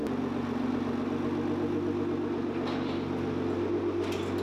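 Nissan GT-R's twin-turbo V6 idling steadily through a 4-inch straight-pipe exhaust.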